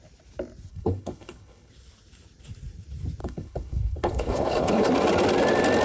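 Bernina sewing machine stitching a chain-pieced seam through a pair of fabric squares. It starts about four seconds in, speeds up, runs steadily for about three seconds and stops near the end. Before it starts there are soft taps and rustles of the fabric being lined up under the foot.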